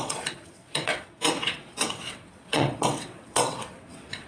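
Metal spoon stirring damp fine bulgur in a glass bowl, clinking and scraping against the glass about ten times at an uneven pace of roughly two a second.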